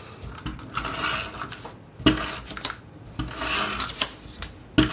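Cardstock pieces being handled and rubbed against each other and the work surface: two rasping rubs about a second long each, with a sharp tap between them and another near the end.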